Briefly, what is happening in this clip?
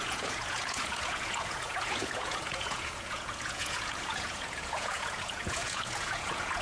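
Stream water trickling steadily, with scattered sharp clicks and a few brief louder swells.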